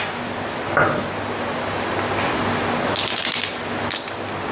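Poker chips clicking together in the hand: scattered sharp clicks, a louder knock about a second in and a quick run of clicks about three seconds in.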